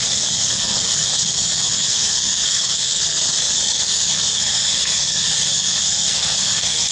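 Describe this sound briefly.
Steady outdoor background noise: a constant high hiss over a low rumble.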